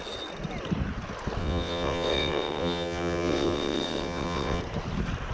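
Wind buffeting the microphone over the wash of small surf breaking on a beach.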